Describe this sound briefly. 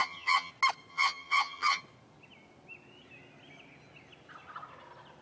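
Turkey yelps.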